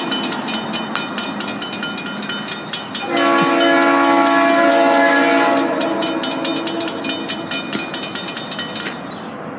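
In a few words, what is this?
crossing bell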